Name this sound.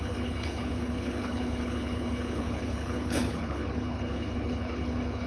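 arc furnace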